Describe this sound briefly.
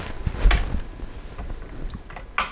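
Light, irregular clicks and taps from hands working the plastic parts and catches of an Elna eXplore 220 sewing machine around its bobbin area, feeling for the feed-dog drop lever.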